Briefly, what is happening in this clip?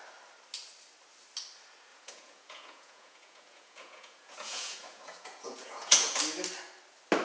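Hands working electrical wires and pliers at a wall box: scattered small clicks, scrapes and taps of copper wire, plastic and a hand tool.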